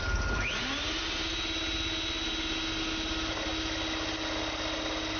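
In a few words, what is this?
router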